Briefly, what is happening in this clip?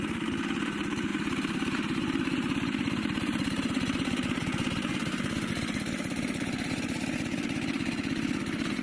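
A two-wheel walking tractor's single-cylinder diesel engine runs steadily under load with a fast, even firing beat as it drags cage wheels and a harrow through paddy mud.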